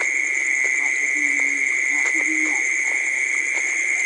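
A night chorus of calling frogs: a steady high-pitched drone with a fast pulsing trill above it, and short low notes now and then.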